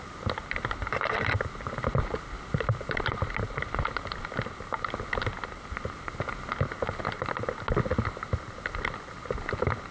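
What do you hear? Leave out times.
Rain dripping and pattering on leaves and on the camera: a dense, irregular scatter of sharp ticks over a soft steady hiss, with rubbing and knocks of handling as the camera is carried through wet undergrowth.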